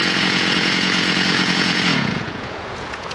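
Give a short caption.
111 cc chainsaw power head driving a log winch at high speed under load.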